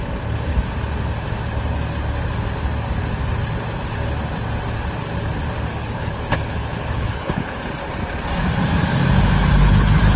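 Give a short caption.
JR Central KiHa 75 four-car diesel multiple unit idling at the platform.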